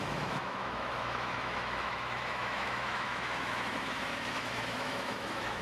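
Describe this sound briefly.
Metra commuter train and its diesel locomotive passing over a railroad grade crossing with a steady engine hum, while the crossing bell rings.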